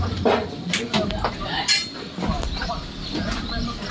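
Split-bamboo slat floor clicking underfoot: a handful of short, sharp, irregular clicks as it is walked on.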